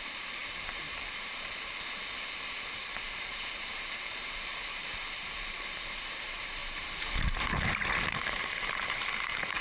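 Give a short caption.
Steady rush of a canyon waterfall and torrent.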